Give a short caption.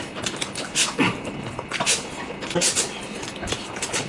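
Close-up eating sounds: noodles being slurped and chewed, a string of short, irregular mouth noises.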